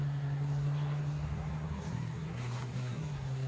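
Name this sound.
engine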